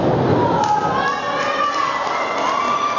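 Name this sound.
wrestling ring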